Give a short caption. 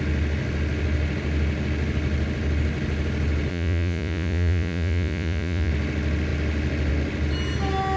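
Diesel train idling at the platform with a steady low engine drone.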